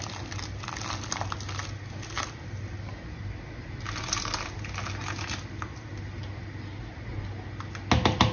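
Raisins tipped out of a plastic bowl into a large pot of simmering liquid: light, irregular crackly clicks and patters, with a short louder clatter about seven and a half seconds in. A steady low hum runs underneath.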